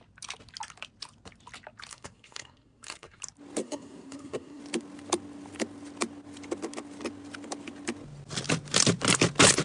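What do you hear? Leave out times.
Hands pressing, kneading and squeezing slime, giving rapid crackling clicks and pops of trapped air bubbles.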